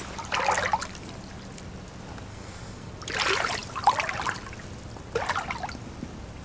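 Water trickling and splashing in three short spells, each about a second long.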